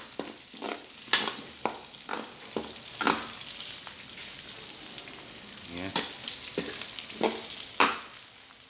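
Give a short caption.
Garlic and onion sizzling in hot oil in a wok while a metal ladle stirs them, scraping and clacking against the pan in quick, irregular strokes.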